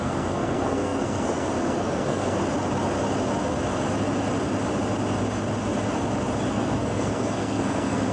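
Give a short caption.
Diesel-hydraulic engine of a MÁV M43 shunting locomotive running steadily, heard loud from inside its cab.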